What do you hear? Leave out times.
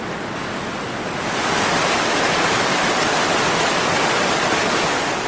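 Mountain stream rushing over rocks.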